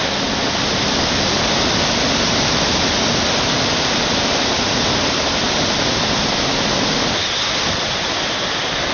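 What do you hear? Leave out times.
Steady rush of wind over the onboard camera's microphone on a Carbon Z Cub RC plane in flight.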